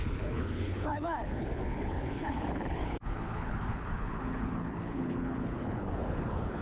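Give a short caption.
Wind buffeting the microphone of a handlebar camera while cycling along a road, with car traffic running alongside.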